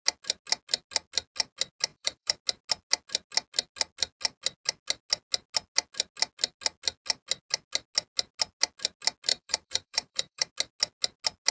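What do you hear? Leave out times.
Countdown timer ticking.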